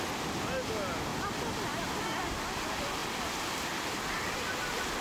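Sea surf breaking and washing up the sand at the water's edge: a loud, steady rush of water.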